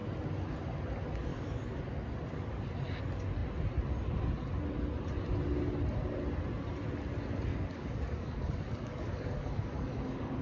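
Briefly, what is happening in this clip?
Steady low rumble of road traffic.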